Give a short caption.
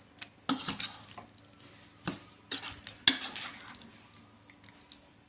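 Steel spoon stirring raw prawns in a thick spice-and-curd marinade in a bowl.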